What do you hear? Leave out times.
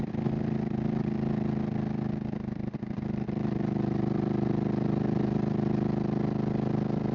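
Yamaha MT-07's parallel-twin engine running steadily through an aftermarket IXIL exhaust.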